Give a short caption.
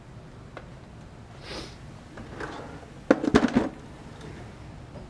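Lab bench drawer sliding, with a short rushing sound or two.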